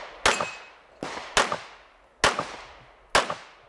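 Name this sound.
pistol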